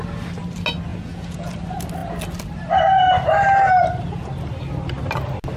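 A rooster crowing once, about three seconds in, lasting a little over a second.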